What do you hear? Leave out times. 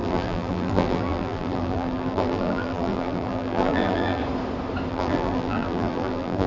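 Onboard running sound of a 115 series electric train's motor car (KuMoHa 115-1005) at a steady speed. A constant traction-motor and gear hum sits over the rumble of the wheels, with rail-joint clicks scattered through it.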